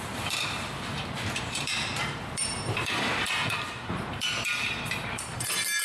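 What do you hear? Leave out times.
Scattered metal clanks, taps and knocks of hand tools on motorcycle parts as the front forks and handlebars of a Harley-Davidson Sportster are taken apart.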